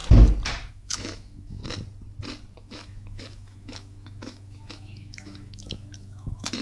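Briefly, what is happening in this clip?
A person crunching and chewing spicy corn snacks close to the microphone.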